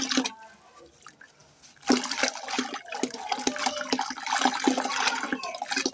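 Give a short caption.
Damp sand-cement chunks crumbled by hand, the grains pouring and crackling into muddy water in a bucket.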